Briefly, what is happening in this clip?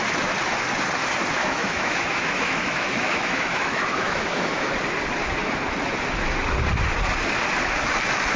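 Small waterfall splashing down over rocks into a stream, a steady rush of falling water. A few brief low rumbles come through.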